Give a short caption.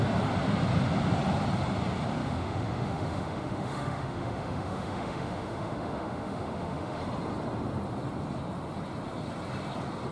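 Jet engines of a Tigerair Airbus A320 rumbling as the airliner rolls along the runway.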